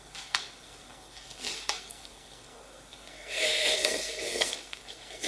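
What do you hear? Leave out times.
Eating from a paper instant-noodle pot: a metal utensil clicks and scrapes against the cup, with slurping and chewing.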